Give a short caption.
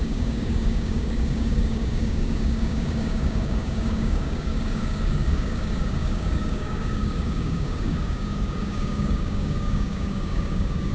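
Siemens Desiro ML (class 460) electric multiple unit running, heard from inside through an open window: steady wheel and wind rumble with a traction-motor whine falling slowly in pitch as the train slows.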